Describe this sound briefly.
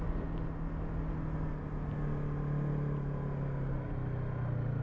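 Yamaha MT25's two-cylinder engine running under way as the bike is ridden.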